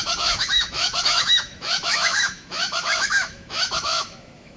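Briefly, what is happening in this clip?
Plain chachalacas calling.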